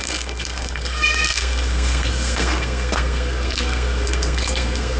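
Domestic cats at a feeding spot, with one short meow about a second in. Underneath is a steady low rumble and scattered light clicks and scuffs.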